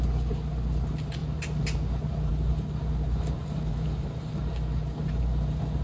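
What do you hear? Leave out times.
Biting into and chewing a slice of thin-crust pizza.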